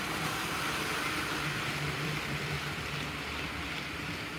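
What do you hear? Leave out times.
HO scale model train running past on the track, the whir of its motor and wheels on the rails.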